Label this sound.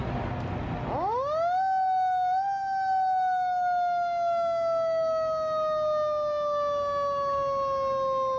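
siren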